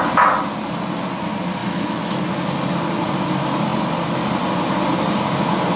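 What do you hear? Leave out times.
Helicopter's turbine engine and rotor running.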